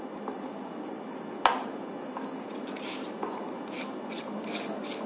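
Hands handling a lavalier microphone's plastic battery housing and cable: a sharp click about a second in, then a run of small scratchy clicks and rubs.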